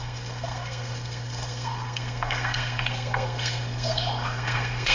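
A steady low hum with a few sharp clicks and knocks of a gloved hand handling plastic valve and pipe fittings in a pump tank; the loudest click comes near the end. Faint short chirps can be heard behind it.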